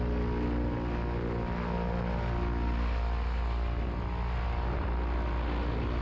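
Paramotor engine and propeller running steadily at constant revs.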